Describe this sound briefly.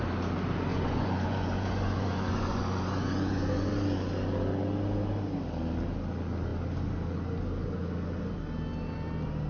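Toyota Land Cruiser 80-series 4x4 engine running as the vehicle passes close and climbs away up a rough dirt track.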